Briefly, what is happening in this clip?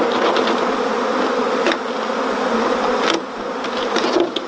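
Honeybee colony buzzing as the last bees are tapped out of a polystyrene nuc box into the hive.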